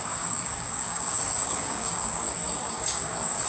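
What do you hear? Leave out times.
Insects droning steadily in one unbroken high-pitched tone.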